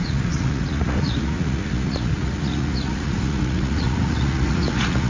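A small bird chirping over and over, short high chirps about twice a second, above a steady low outdoor rumble, with a few faint clicks.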